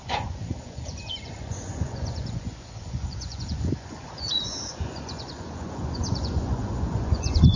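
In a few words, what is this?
birds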